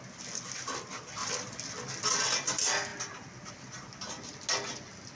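Thin galvanized iron sheet being cut with tin snips and handled, giving crisp metallic crinkling and clatter. The loudest burst of clatter comes about two to three seconds in, with a single sharp clack near the end.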